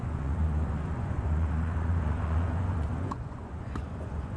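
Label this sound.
tennis rally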